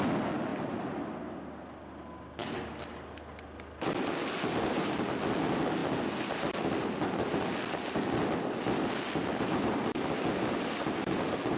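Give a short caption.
Fireworks display.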